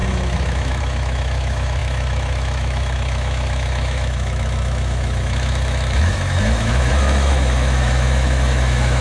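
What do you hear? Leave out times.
Komatsu D21P small crawler bulldozer's diesel engine running steadily while it pushes sand.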